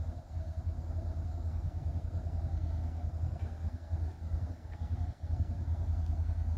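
Low, steady rumble of an unseen engine.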